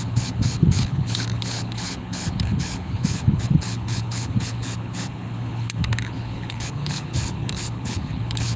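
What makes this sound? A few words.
spray can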